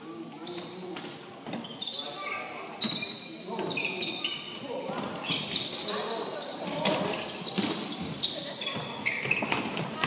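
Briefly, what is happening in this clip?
Basketballs bouncing on a hardwood gym floor during play, with players' voices calling out indistinctly, echoing in a large hall.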